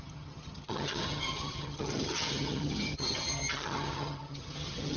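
Collapsible steel scissor-grille gate of an old lift being slid by hand, its metal bars rattling and scraping in about three bursts.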